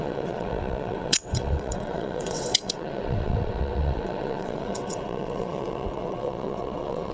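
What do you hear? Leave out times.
Manual spring-loaded desoldering pump snapping as it is fired at solder on a mouse circuit board's switch pins.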